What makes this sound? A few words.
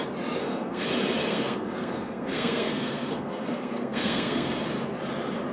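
breathing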